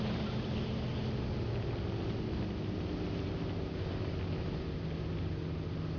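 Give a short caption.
Bass boat outboard engines running at high speed, about 60 mph, over a heavy rush of wind and water.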